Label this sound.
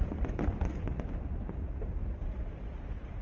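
fireworks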